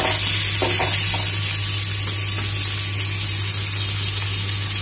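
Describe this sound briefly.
Sliced onions, ginger and garlic sizzling in a little oil in a kadhai.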